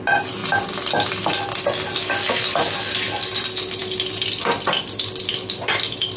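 Dried mixed herbs sizzling in hot oil in a granite-coated nonstick wok, stirred with a wooden spatula. The sizzle starts about a third of a second in, and the spatula knocks against the pan several times in the first three seconds and twice more later.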